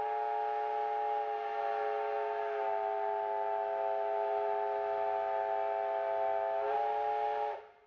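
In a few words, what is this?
steam whistle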